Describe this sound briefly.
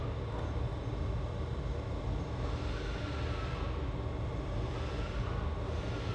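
A steady low machine rumble fills the workshop air.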